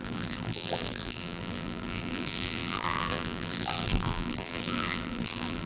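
Herring being butterfly-filleted with a thin knife on a cutting board: wet slicing and squelching of the fish, with scattered light clicks and taps as the blade and fish meet the board. A steady low hum runs underneath.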